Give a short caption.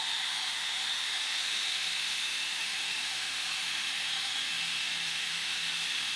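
Mazak Quick Turn Nexus CNC turning center running under power: a steady hum.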